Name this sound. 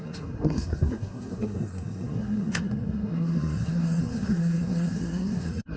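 boat engine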